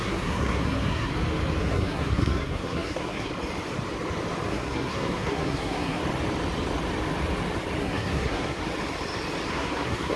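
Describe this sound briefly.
Double-decker bus engine running and moving off amid steady street traffic noise.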